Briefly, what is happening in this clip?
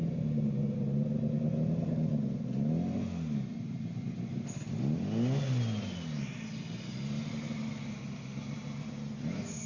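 Toyota Celica ST185's turbocharged four-cylinder engine driven hard close by, its note rising and falling over and over as it revs up and down. A few brief high chirps are heard along the way.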